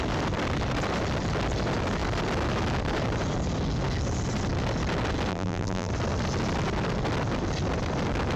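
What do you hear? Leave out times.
A boat's engine running steadily under loud wind noise on the microphone, with no pauses or changes.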